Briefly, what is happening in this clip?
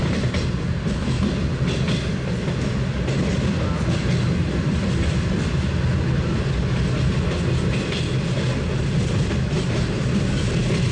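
Diesel-hauled commuter train running along the track: a steady low rumble with the wheels clicking over the rails.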